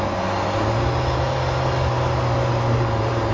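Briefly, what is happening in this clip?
Jeep Wrangler JL engine running at low revs.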